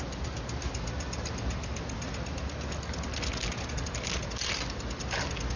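Bicycle freewheel ticking rapidly and evenly as the bike coasts, over a low rumble of wind and tyres, with a few sharper clicks about three and a half and four and a half seconds in.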